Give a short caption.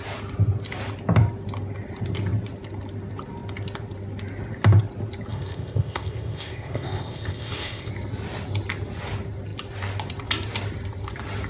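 Two eggs frying in hot oil in a nonstick pan: a steady sizzle broken by frequent crackles and sharp pops of spitting oil, over a low steady hum.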